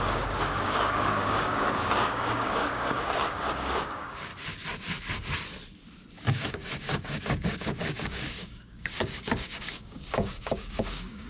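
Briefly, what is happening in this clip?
Stiff-bristled barrel detailing brush scrubbing wet, cleaner-foamed engine-bay panels, in quick, irregular rubbing strokes with a few sharper knocks.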